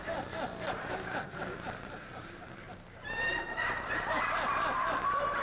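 Indistinct voices, talk close by that is not clearly picked up. About three and a half seconds in, a stronger, higher-pitched voice comes in and lasts about two seconds.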